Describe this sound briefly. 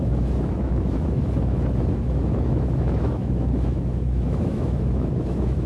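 Heavy wind buffeting the microphone aboard a moving boat, over a steady low rumble and the wash of water.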